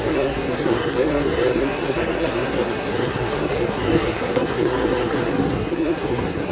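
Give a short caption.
Triumph Explorer 1200 motorcycle riding along, its three-cylinder engine running under a heavy roar of wind and road noise.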